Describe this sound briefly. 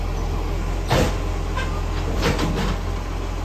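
Side-loader garbage truck's diesel engine running with a steady low hum and a higher steady whine, broken by several sharp clunks from its bin-lifting gear and body.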